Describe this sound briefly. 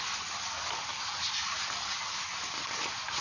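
Paper pages of a printed manual rustling as they are leafed through by hand, with a few sharp crackles of paper.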